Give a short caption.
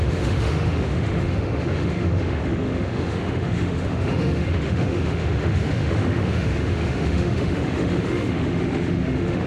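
A New York City 7 train subway car running along the track, heard from inside the car: a deep, steady rumble.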